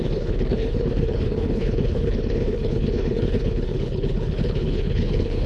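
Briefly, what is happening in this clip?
Enduro motorcycle engine idling steadily, heard from the rider's seat.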